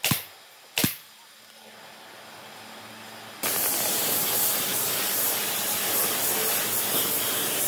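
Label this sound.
nail gun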